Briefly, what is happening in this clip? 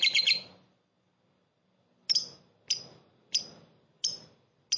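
Lovebird calling.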